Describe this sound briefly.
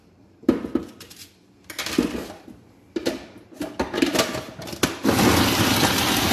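A series of knocks and clatter as peeled onions go into a plastic food processor bowl.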